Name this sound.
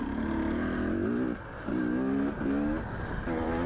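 motorcycle engine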